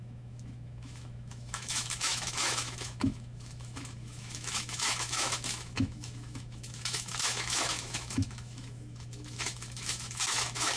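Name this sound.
card pack wrapper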